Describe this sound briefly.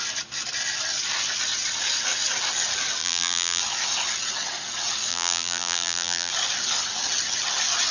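Pressure washer jet hissing steadily against weathered wooden fence boards, blasting off the gray surface wood fibers after a cleaner has been applied.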